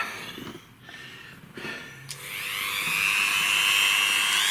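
A Dremel rotary tool switched on about two seconds in after a few knocks and clicks; its whine rises as the motor spins up, then runs steady and high-pitched, stepping up a little in pitch near the end. It is running free, not yet cutting.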